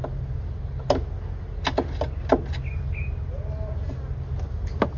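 Flat screwdriver clicking and knocking against the plastic fuel filter housing as it is pried upward from underneath: several sharp clicks, some in quick pairs, over a steady low hum. A short chirp sounds about three seconds in.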